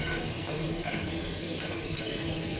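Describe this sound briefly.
Chopped onions sizzling in hot oil with cumin and mustard seeds in an aluminium pressure cooker, stirred with a steel spoon that scrapes and clicks against the pot.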